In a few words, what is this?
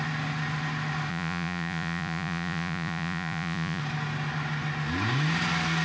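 lawn mower engine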